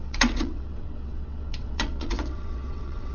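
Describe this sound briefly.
Sharp mechanical clicks and taps at irregular intervals, some in quick clusters, over a steady low hum.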